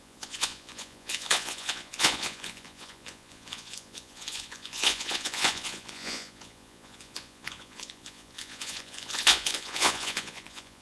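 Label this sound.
foil wrapper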